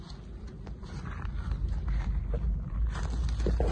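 Rustling of tomato foliage and scattered light crunches of dry straw mulch as the plants are handled and stepped among. The rustling grows busier and louder over the last couple of seconds, over a low steady rumble.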